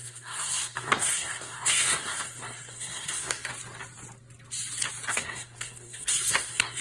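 Paper rustling with soft taps and clicks as the thin Tomoe River paper pages of a thick Hobonichi Cousin planner are turned and handled, in a few separate rustles.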